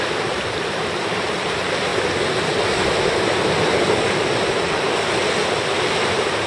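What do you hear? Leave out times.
Ocean surf washing in over shoreline rocks.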